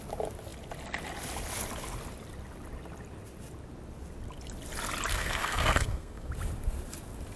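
Water poured from a plastic jug onto dry sugar in an iron kadai, in two pours, the second and louder about four and a half seconds in.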